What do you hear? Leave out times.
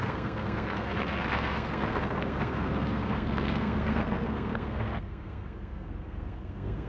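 Land Rover Discovery 2 driving slowly over gravel: its engine running steadily with tyres crunching on the stones. The sound changes abruptly a few times.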